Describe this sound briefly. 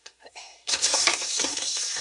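A few light clicks.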